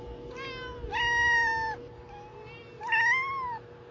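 Domestic cat meowing three times: a short meow about half a second in, a longer, level meow, the loudest, about a second in, and a third that rises and falls in pitch near the end.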